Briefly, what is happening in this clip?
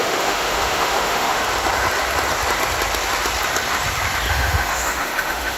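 O gauge model train, a Class 37 diesel model hauling loaded MGR coal hopper wagons, rolling along garden track: a steady rattling rumble of wheels on the rails.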